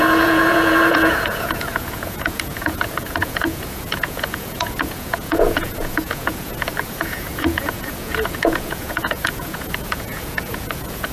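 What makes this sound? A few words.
RC winch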